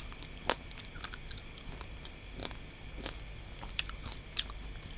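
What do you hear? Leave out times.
Close, faint crunching of someone chewing dry, uncooked basmati rice grains, many small sharp cracks.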